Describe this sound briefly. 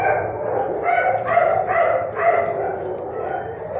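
Shelter kennel dogs barking in repeated runs of short barks.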